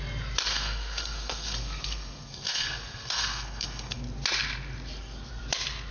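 Machete blade striking wood, about eight sharp chops at uneven intervals, roughly one a second.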